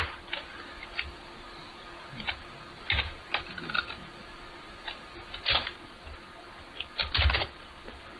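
Typing on a computer keyboard: short clusters of keystrokes separated by pauses, with the busiest run of keys near the end.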